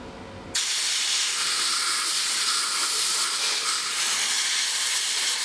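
Compressed-air blow gun hissing in one steady blast of about five seconds, starting about half a second in and cutting off suddenly. The air is blowing loose, poorly bonded factory e-coat paint off a rusting vehicle frame.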